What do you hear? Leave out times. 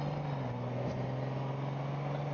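Motorcycle engine running on the move.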